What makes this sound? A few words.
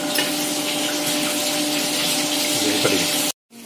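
hiss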